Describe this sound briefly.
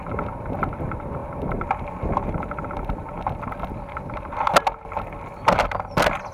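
Mountain bike rolling over a dirt forest trail: a steady rumble of tyres and wind on the microphone.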